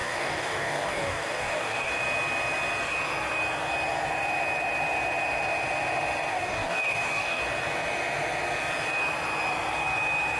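Handheld hair dryer running steadily, blowing wet acrylic pour paint across a canvas: a continuous rush of air with a thin, high, steady whine over it.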